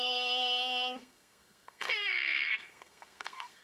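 A voice singing in a put-on dummy voice holds one long note that stops about a second in. After a pause comes a short, high cry that slides down in pitch, then a few faint knocks.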